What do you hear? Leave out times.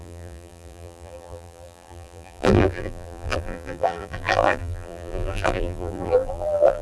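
Muffled underwater noise of a diver moving through the water, with water rushing and gurgling past the camera and several sharp knocks.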